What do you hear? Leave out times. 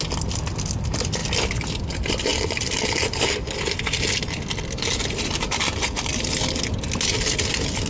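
Clear plastic wrapping crinkling and tearing as a new oil filter is unwrapped by hand: an irregular run of small crackles and rustles.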